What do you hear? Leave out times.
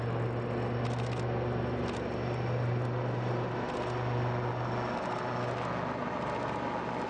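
Westland Lynx helicopter flying low past.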